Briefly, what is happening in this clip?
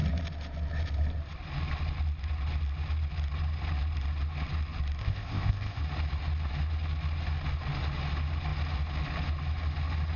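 Piper Super Cub's engine and propeller running steadily, picked up by cameras mounted outside the airplane.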